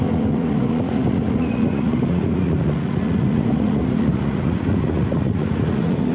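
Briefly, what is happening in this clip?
Motorcycle engine running under way, its pitch rising and falling with the throttle, with wind rush on the microphone and street traffic around.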